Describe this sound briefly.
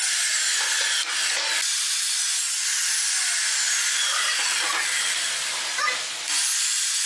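Ryobi compound miter saw making quick repeated crosscuts through wooden boards.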